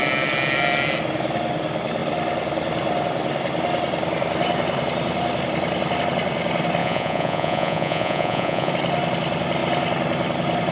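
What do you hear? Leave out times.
Distant diesel-electric locomotive, an AHK with a Pielstick 16PA4V185VG engine, running as the train approaches.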